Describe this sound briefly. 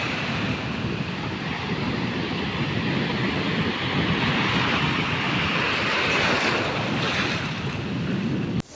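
Ocean surf breaking and washing in, with wind rumbling on the microphone.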